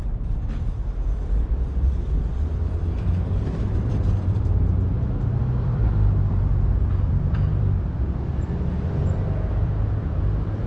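Motor traffic on a city street: a steady low engine rumble, swelling a little in the middle as a vehicle passes.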